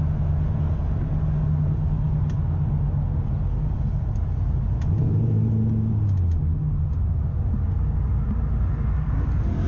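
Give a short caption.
Supercharged V8 of a 2006 Corvette heard from inside the cabin while driving: a steady cruising drone.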